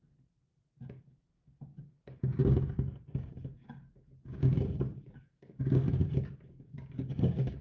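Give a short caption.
Hand chisel paring into the wood of a carved bowl.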